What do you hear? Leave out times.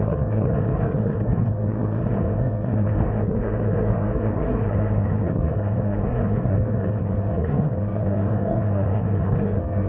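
Motorcycle engine running steadily at highway cruising speed on a wet road, under a heavy rush of wind noise.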